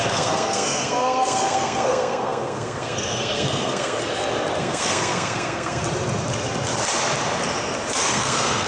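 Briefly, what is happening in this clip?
Badminton rally in a large sports hall.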